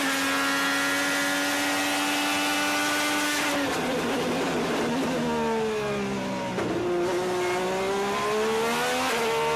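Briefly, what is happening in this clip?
IndyCar's Honda 2.2-litre twin-turbo V6 at racing speed, heard from the driver's cockpit.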